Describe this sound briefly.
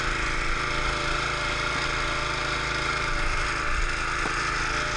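Small gasoline engine of a 25-ton hydraulic log splitter running steadily, its note wavering as the hydraulic pump takes load.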